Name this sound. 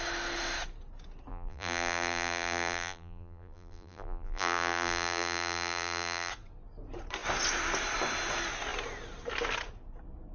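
cordless drill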